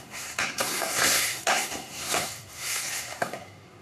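Kitchen utensils clattering and scraping in several irregular strokes, stopping about three and a half seconds in.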